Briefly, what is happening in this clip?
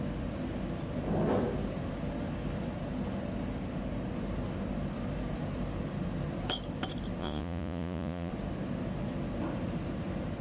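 Steady low engine drone heard aboard a fibreglass passenger boat.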